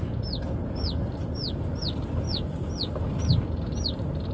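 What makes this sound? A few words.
chicken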